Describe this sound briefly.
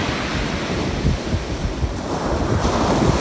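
Rough ocean surf breaking and washing up the beach, with wind buffeting the microphone.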